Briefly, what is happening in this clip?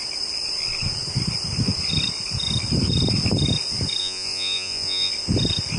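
A palette knife and a wooden scraper mix and spread a powder-and-lacquer putty on a wooden board.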